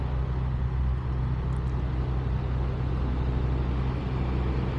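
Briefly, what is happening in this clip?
International Harvester 1600 truck's engine running at a steady low speed as the truck drives slowly, with an even, low-pitched note.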